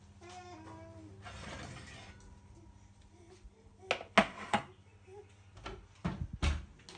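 Metal cupcake tin and bakeware knocking and clattering as the baked cupcakes are handled, with a cluster of sharp knocks about four seconds in and another about six seconds in, over a low steady hum.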